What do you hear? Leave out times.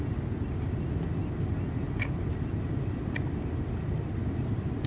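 Night forest ambience: a steady high-pitched chirring of insects such as crickets over a low background rumble.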